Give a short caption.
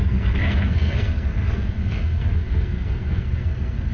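Freight train of covered grain hopper cars rolling past: a steady low rumble of steel wheels on rail.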